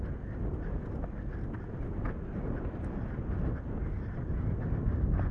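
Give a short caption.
Wind buffeting the microphone of a rider-mounted action camera while a horse is ridden over grass.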